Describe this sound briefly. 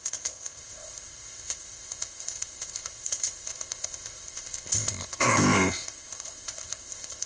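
Computer keyboard keys clicking in scattered runs as a search phrase is typed.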